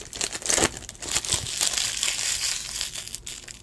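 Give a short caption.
Foil wrappers of Bowman Chrome baseball card packs crinkling as they are torn open and handled. The crinkling comes in irregular bursts, with scattered sharp clicks as the cards are flicked through by hand.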